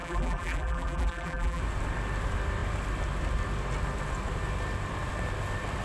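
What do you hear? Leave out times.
Mitsubishi motor grader's diesel engine running steadily under load with a low rumble and a thin steady whine above it, as the blade spreads a gravel road base.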